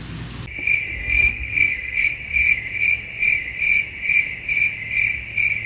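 A smartphone on speakerphone playing an outgoing call's ringing tone. It is a high, thin tone that pulses evenly about two to three times a second, starting about half a second in.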